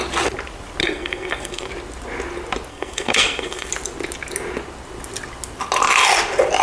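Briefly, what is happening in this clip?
Close-miked eating: McDonald's chicken nuggets and French fries handled, dipped in sauce and chewed, with scattered crunches and mouth sounds.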